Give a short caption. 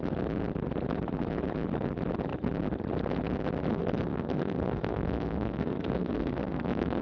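Road bike ridden fast over cobblestones, its frame and the bike-mounted camera rattling and clattering without a break, with wind rushing over the microphone.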